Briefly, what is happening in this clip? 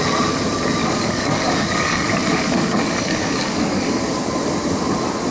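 Class 333 electric multiple unit pulling away.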